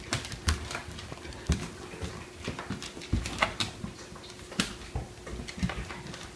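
Dog's and kitten's claws clicking and paws scuffling on a hardwood floor in irregular quick taps, with a couple of soft thumps, as the animals scramble after a wand toy.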